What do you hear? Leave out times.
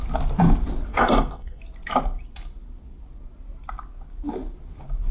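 Wet slime being squished and worked by hand in a glass bowl, a string of irregular squelches and drips.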